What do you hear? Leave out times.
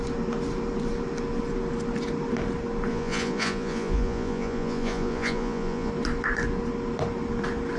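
Scattered light clicks and taps as a small plastic water dish is set into a clear plastic box and pressed down into coconut-fibre substrate, with a few soft low thuds, over a steady low hum.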